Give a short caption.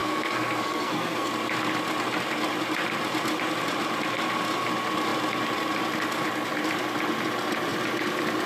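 Electric motor running steadily, spinning a wooden bandsaw wheel on its shaft, with a steady hum.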